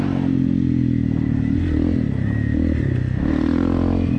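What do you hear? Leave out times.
Honda CRF250 Rally's single-cylinder four-stroke engine, fitted with an FMF PowerCore 4 exhaust, pulling the bike along an off-road trail, its revs rising and falling continuously with the throttle. Short knocks and rattles from the bike over the rough ground sit in with the engine note.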